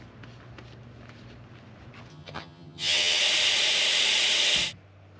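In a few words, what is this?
tyre valve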